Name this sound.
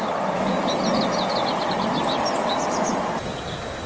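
bird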